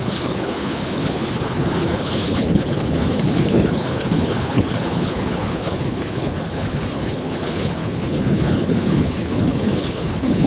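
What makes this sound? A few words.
freight train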